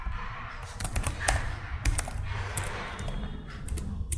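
Typing on a computer keyboard: scattered keystrokes, with a quick run of several keys near the end.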